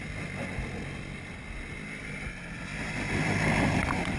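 Sport quad (ATV) engine running as the quad rides closer, getting louder from about three seconds in, with a few sharp clicks about four seconds in.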